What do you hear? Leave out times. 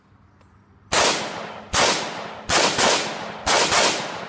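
Palmetto State Armory PTAC AR-15 rifle in 5.56/.223: a few sharp metallic clicks as the action and magazine are worked after a failure to feed.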